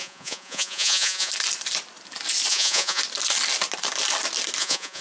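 Crinkling of a foil hockey-card pack wrapper as it is handled and torn open, in a run of short crackly bursts from about half a second in until near the end.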